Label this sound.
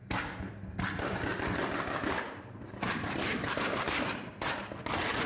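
car exhaust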